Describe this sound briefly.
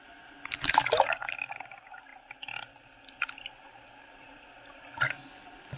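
Sea water splashing and sloshing against a camera in a waterproof case held at the surface.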